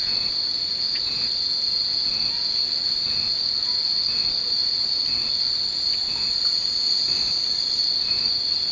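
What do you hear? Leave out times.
A steady high-pitched drone of insects, typical of a summer cicada chorus.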